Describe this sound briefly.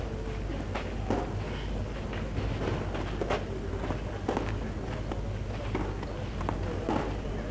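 Background chatter of spectators at an outdoor tennis court between points, over a steady low hum, with scattered sharp knocks and clicks at irregular moments.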